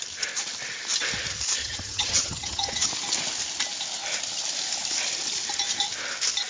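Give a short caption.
A chase through dry scrub: dense, irregular crackling and snapping of brush and branches, mixed with a clanking bell.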